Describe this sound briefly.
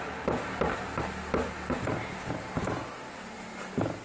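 Repeated sharp knocks of a painted metal sanggot blade tapping against a tile countertop as it is rubbed back and forth with a cloth.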